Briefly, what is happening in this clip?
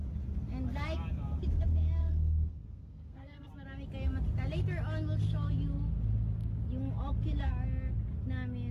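Engine and road rumble of a moving van heard from inside its passenger cabin, with voices chatting over it.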